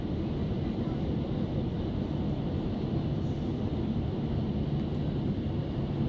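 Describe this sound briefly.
Steady drone of a Boeing 767-300 heard from inside the cabin at a window seat over the wing: engine and airflow noise with a low hum, as the airliner descends toward landing.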